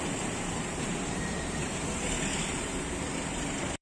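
Steady outdoor noise at a hotel driveway: a mix of traffic and general outdoor hiss. It cuts off abruptly near the end, and a quieter indoor ambience follows.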